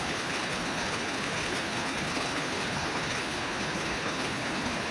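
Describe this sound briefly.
Brooks River rushing steadily: an even, unbroken wash of water noise.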